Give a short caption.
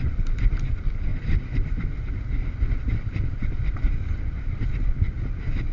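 Mountain bike riding over a rough dirt singletrack, heard from a camera on the rider: a steady rumble of wind and tyres, with scattered clicks and rattles as the bike jolts over the ground.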